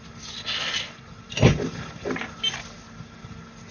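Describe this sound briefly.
Scattered light clicks and taps of hand tools at a soldering bench.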